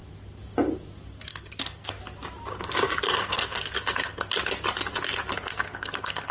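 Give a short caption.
A plastic flour bag crinkling and rustling as flour is poured from it into a glass bowl.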